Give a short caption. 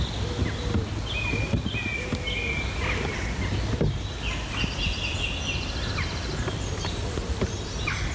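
Birds singing and calling, with short high chirps and trills throughout.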